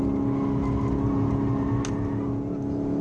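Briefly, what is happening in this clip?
Volkswagen Golf 7 GTD's four-cylinder turbodiesel accelerating hard, heard from inside the cabin. Its pitch climbs steadily through each gear and drops sharply at the upshifts.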